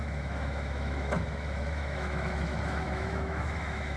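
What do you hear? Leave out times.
Bobcat S570 skid steer's diesel engine running steadily.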